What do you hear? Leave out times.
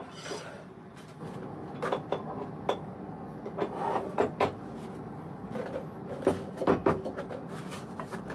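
Tabletop handling noise: a cloth rubbing across a scale, paper filters and glassware set down, and scattered light knocks and clicks.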